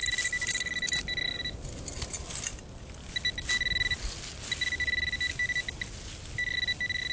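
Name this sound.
pinpointer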